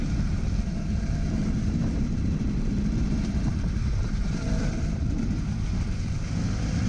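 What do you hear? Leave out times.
Dirt bike engine running while riding a bush trail, its pitch rising and falling with the throttle.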